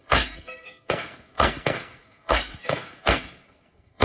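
A string of about seven gunshots fired at an uneven pace during a practical shooting stage, with half a second to a second between most shots and two close together near the end. A few of the shots are followed by a short high ring.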